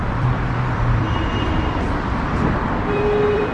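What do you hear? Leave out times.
Steady city street traffic: engines and tyres of cars on a busy avenue, heard as a continuous low hum.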